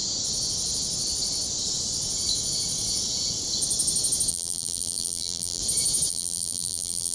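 High-pitched insect chirping in rapid pulsed trains, with short breaks between them, growing louder about halfway through.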